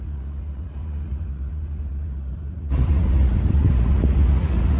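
A steady low rumble, then about three seconds in a sudden, louder, gusty rumble of wind buffeting the microphone.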